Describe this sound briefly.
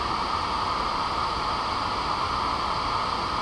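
Steady hiss of a noise test signal played through a bare Legacy 696-2 woofer in free air, driven by a Tripath TK2050 amplifier for a frequency-response measurement. The hiss is strongest in a band around 1 kHz and thin in the bass, as an unboxed driver sounds.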